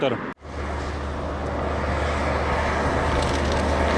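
Highway traffic noise: a steady rush of car tyres and engine over a low rumble, slowly growing louder as a car approaches.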